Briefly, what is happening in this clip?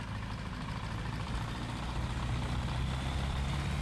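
Aeroprakt A-22 LS ultralight's propeller engine running steadily as the plane taxis on grass.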